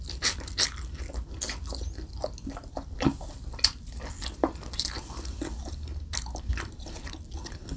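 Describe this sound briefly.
Close-miked eating of barbecued pork ribs: wet chewing and biting with irregular sharp mouth clicks and smacks, a few louder than the rest, and meat being torn from the bone by hand. A low steady hum sits underneath.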